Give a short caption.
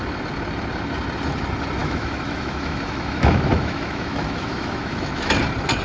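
Mack LEU side-load garbage truck's engine running, with sharp clanks and knocks as the New Way Sidewinder arm dumps a cart and sets it back down.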